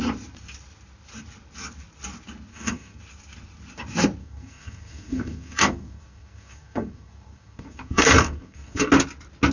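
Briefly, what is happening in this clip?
Hand tools and metal and plastic parts clicking, knocking and clattering as a tabletop water dispenser is taken apart: a screwdriver on rusted screws, the top cover lifted off, pliers on wire connectors. The sounds are irregular and separate.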